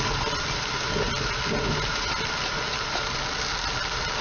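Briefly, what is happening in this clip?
Chopped onions frying in olive oil in a stainless steel pot, a steady sizzle, while chunks of raw mushroom are tipped in by hand.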